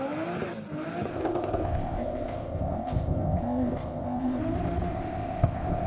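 Toyota Supra drift car's engine revving up and down several times, then held steady at high revs while the car slides, over loud tyre noise, with a few short sharp cracks in the first half.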